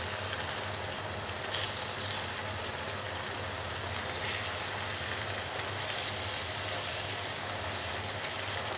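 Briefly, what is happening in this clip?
Masala gravy sizzling steadily in a frying pan, with a few faint taps from the spatula as the boiled eggs are turned.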